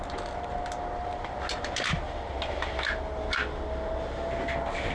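Sharp mechanical clicks from an airsoft pistol being handled, as if checking it over: a loud pair about two seconds in, then two more about a second and a half apart.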